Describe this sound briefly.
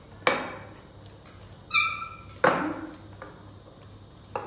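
Scattered sharp knocks and clinks of a spoon and dishes during a rice feeding, seven or so in all.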